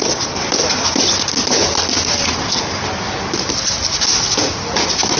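Escrima fighting sticks clacking and striking during stick-fighting sparring: a run of irregular sharp knocks, the loudest about half a second in and about one and a half seconds in.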